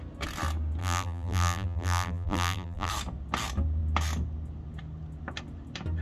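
Socket ratchet wrench clicking in short rasping strokes, about two a second, while 10 mm bolts are driven back in, with a brief pause before a last couple of strokes near the end.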